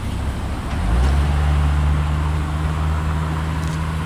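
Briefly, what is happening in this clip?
Low rumble of traffic.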